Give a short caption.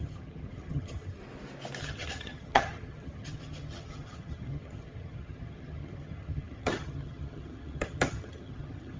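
Hand-handling noises of a bent license-plate sleeve and an aluminium can being fitted together: light scrapes and rubs with a few sharp clicks.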